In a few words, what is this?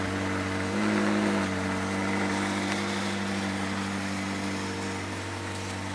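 engine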